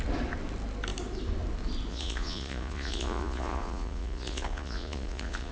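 Scattered clicks of a computer keyboard and mouse, a few at a time with gaps between. A low rumble dies away right at the start, and a few faint bird chirps sound in the background.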